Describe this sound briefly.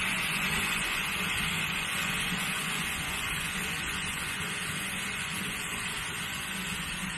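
Water gushing from an open-well submersible pump's delivery pipe into a plastic test drum. The flow gradually quietens as the delivery valve is slowly closed, loading the pump to its working head.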